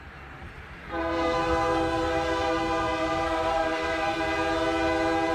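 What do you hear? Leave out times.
Diesel locomotive air horn sounding a multi-note chord.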